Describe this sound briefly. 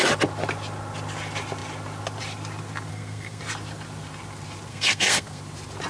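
Cardboard and paper rustling and scraping as they are stuffed by hand into the firebox of a small marine wood stove.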